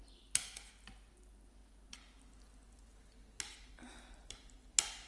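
Eating noodles with wooden chopsticks: a handful of short, separate clicks and mouth smacks, spaced a second or so apart, over a faint low hum.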